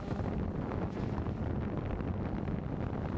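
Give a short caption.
Multirotor drone's electric motors and propellers running steadily in flight, with wind noise buffeting the onboard microphone.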